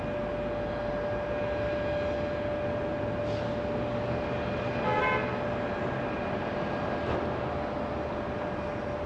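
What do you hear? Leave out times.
Jet aircraft taxiing in the distance: a steady hum with one constant mid-pitched whine.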